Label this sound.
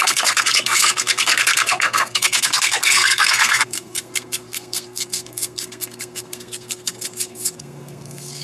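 egg whisking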